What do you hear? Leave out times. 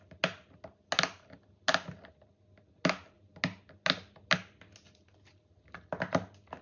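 Silicone pop-it fidget toy bubbles being pressed and popped by fingertips.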